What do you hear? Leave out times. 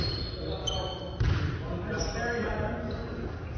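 Volleyball rally in a large gym hall, its sound echoing: repeated thuds of the ball being hit and landing, short high squeaks of sneakers on the wooden floor, and players calling out.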